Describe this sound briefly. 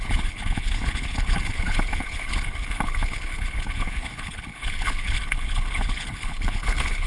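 Mountain bike coasting downhill over a rough dirt trail: wind buffeting the microphone with a constant rumble, and frequent small clicks and rattles from the bike as it runs over bumps.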